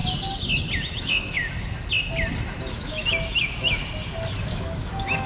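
Birds chirping in short falling calls, repeated every half second or so, with a high insect trill above them and a steady low rumble underneath.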